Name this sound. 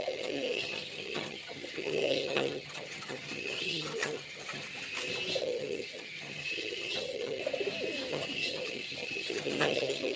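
pigeon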